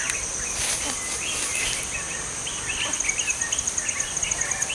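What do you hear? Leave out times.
Tropical forest ambience: a steady, high-pitched insect drone with a pulsing edge, and scattered bird chirps throughout.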